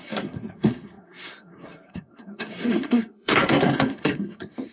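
Knocks, clatters and rustling of things being handled and moved about, with the loudest clatter lasting about a second midway.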